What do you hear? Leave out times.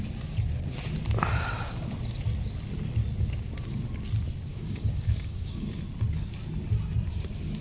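Outdoor background.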